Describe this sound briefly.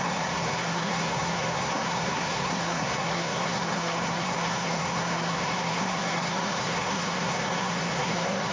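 Film projector running: a steady mechanical whir with a constant hum that does not change.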